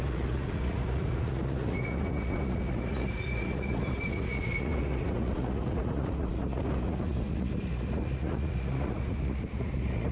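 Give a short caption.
Road and traffic noise from a moving vehicle, with heavy wind buffeting on the microphone: a steady low rumble. Faint higher tones pass by now and then.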